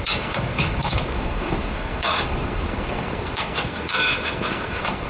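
Scattered sharp clicks and short taps, about a second apart: a small wood fire crackling inside a folding steel camp stove, with light metallic taps as a hand works at the stove top.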